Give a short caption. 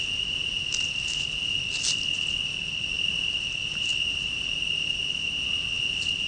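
Crickets singing in a steady, unbroken high trill.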